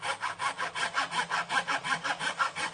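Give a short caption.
Hand saw cutting into a softwood board with quick, even back-and-forth strokes, its blade guided flat against a wooden block.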